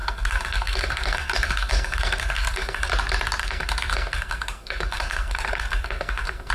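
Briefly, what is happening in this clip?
Typing on a CIDOO ABM084 mechanical keyboard, stock except for tuned stabilizers. Scattered single keystrokes come first.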